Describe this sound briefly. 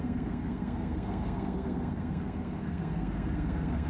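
UH-60 Black Hawk helicopter hovering close by: its rotor and twin turboshaft engines make a loud, steady noise that does not let up.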